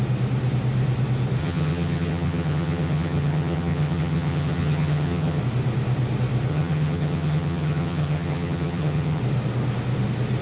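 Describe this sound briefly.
Steady low machine hum.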